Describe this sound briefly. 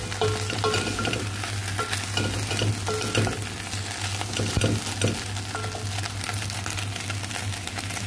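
Chicken, carrot strips and mushrooms sizzling in a nonstick pot while a wooden spatula stirs them, with clicks and scrapes of the spatula against the pan.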